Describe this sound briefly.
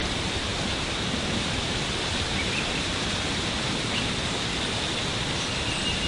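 Steady outdoor hiss of breeze in the trees and leaves.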